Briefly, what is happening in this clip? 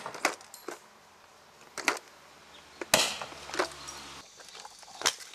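ICS MGL airsoft revolving 40 mm grenade launcher firing green-gas shells. It gives sharp pops.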